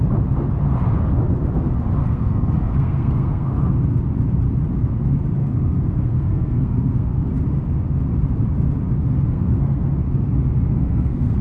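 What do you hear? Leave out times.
Running noise inside a JR West N700 series 5000 (N700A) Shinkansen car, the train holding steady speed.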